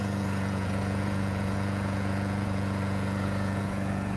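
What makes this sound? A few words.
lawnmower engine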